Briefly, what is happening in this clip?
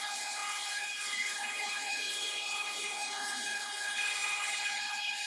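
Bosch Colt trim router spinning at high speed on a CNC Mogul machine, its 1/8-inch two-flute bit making a profile cut through bamboo board. A steady high whine runs over the cutting noise.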